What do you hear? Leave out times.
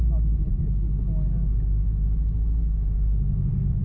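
Porsche 718 GTS engine running steadily at low speed, a low drone heard from inside the cabin as the car rolls slowly.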